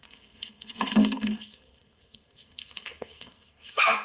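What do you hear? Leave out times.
Puppies yapping in short, scattered bursts.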